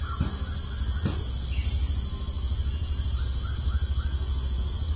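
Outdoor garden ambience: a steady high insect drone, like crickets, over a low rumble, with four faint short chirps about two-thirds of the way through.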